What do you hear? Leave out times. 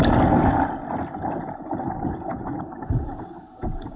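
Kayak launching off a concrete edge into the water.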